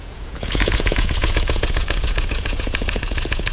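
Baitcasting reel cranked fast to retrieve the lure: a rapid clicking whir that starts about half a second in.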